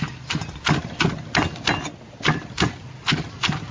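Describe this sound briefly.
Wooden pestle pounding shredded green papaya salad in a stone mortar.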